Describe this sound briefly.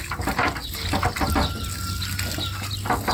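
Water running from the tap of a steel water tank onto cloth being rinsed, with scattered splashes and wet knocks.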